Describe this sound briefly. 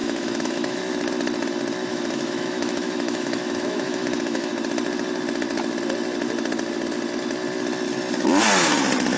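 Chainsaw running steadily.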